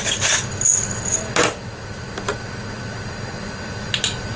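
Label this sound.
spice grinder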